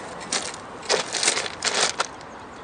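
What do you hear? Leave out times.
Irregular metallic clanks, clicks and rattles from a petrol impact wrench and its rail tool carrier being handled and positioned, over a steady background hiss.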